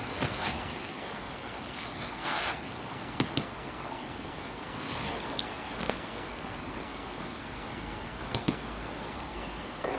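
Two quick double clicks of a computer mouse button, about five seconds apart, over faint handling rustle: gas-level buttons being clicked in roasting-control software to send a gas valve setting.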